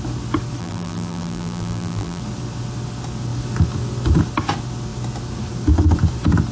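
Scattered clicks and taps of a computer keyboard and mouse, a few single ones early and two denser clusters in the second half, over a steady low hum.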